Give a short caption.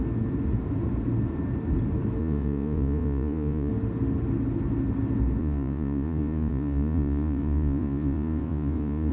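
Cabin noise of an Airbus A220-300 taxiing, its Pratt & Whitney PW1500G geared turbofans at low taxi power: a steady low rumble with a humming tone that fades in and out several times.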